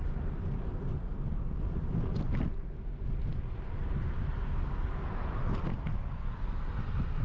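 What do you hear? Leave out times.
A bicycle riding a trail: wind buffeting the microphone and tyre rumble on the path, with a few sharp knocks from bumps.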